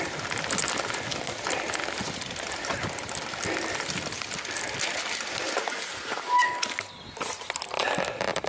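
Bicycle rolling over a rough grassy towpath: rustling tyre noise with frequent rattling clicks. About six seconds in comes a single short clear note, the loudest sound, and after it the rolling noise goes quieter.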